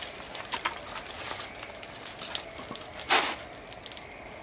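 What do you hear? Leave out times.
Burning wood crackling and popping in a wood-fired train kiln's side stoking ports, with scattered sharp pops throughout.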